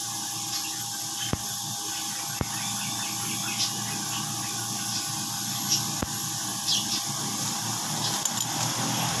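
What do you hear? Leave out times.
Scattered light metallic clicks and clinks as new clutch plates are fitted by hand onto a Yamaha motorcycle clutch hub, over a steady background hiss.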